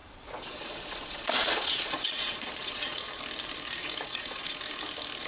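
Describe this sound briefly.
Bicycle drivetrain being handled in a work stand: the chain running through the rear derailleur over its new ceramic-bearing jockey wheels, with scattered light mechanical clicks and rattles.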